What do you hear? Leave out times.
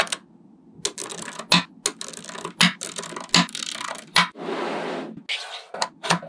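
Small metal magnet balls clicking and clacking as they snap together and are pressed into place, in quick irregular runs of sharp clicks with brief gaps and some softer rubbing between them.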